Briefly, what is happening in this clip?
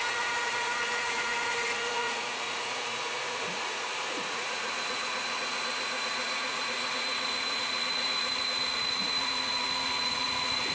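A homemade CNC router machining a pine 2x2 with a 1/4-inch flat spiral bit.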